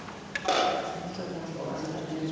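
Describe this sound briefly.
A gap in the playing.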